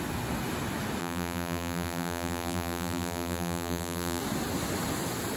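Ocean surf breaking and washing over the shallows, a steady rushing hiss.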